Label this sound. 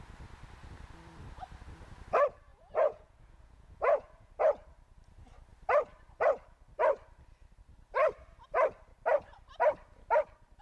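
dog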